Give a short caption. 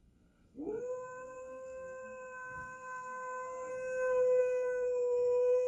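Siberian husky giving one long howl.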